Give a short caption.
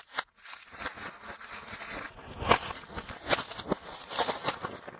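Snack packaging crinkling and being torn open, with sharp clicks of biscuits set down on a glass platter.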